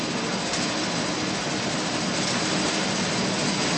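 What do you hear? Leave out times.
Coffee-roasting plant machinery running.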